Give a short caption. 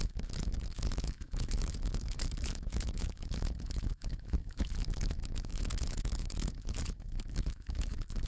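Loud, continuous low rumble of wind buffeting the microphone, its level fluctuating rapidly.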